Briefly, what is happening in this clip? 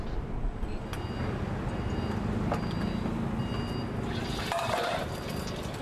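Street-food stall ambience: a steady background of traffic, voices and a low hum.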